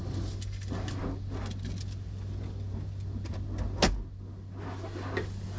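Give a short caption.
Automatic car wash heard from inside the car: water spraying and spattering against the windshield and body over a steady low hum.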